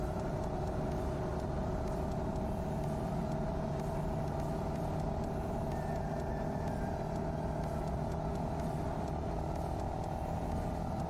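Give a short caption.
GPX Legend Gentleman 200 motorcycle's single-cylinder engine running at a steady cruise, holding an even note, mixed with wind and road noise on the bike-mounted camera.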